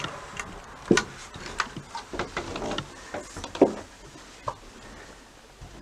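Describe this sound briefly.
Scattered knocks and scuffs of a stuck door being worked open.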